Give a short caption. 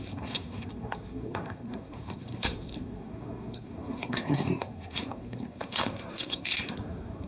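Packaging being handled and opened by hand.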